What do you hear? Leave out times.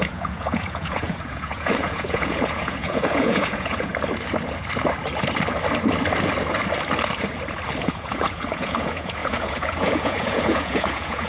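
Labrador and puppies paddling through shallow pond water.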